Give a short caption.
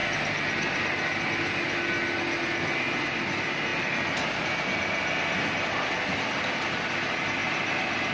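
Five-roller sugarcane crushing mill with its cane carrier running, crushing cane: a steady, dense mechanical noise with a faint hum, at an even level throughout.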